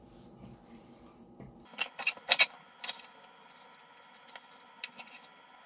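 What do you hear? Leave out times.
Knife and hands working ripe plantains on a plastic cutting board: scattered sharp taps and knocks of the blade and fruit against the board.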